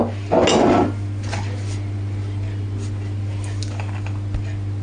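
Kitchen things being handled on a wooden table: a sharp knock, then a short scraping clatter about half a second later. After that there is only a steady low hum.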